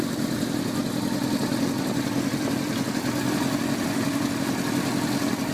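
Motorcycle-type engines of a home-built twin-engine machine running steadily, without revving: a loud, even engine note.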